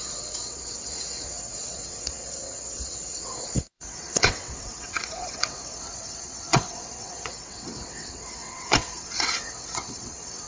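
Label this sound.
chopping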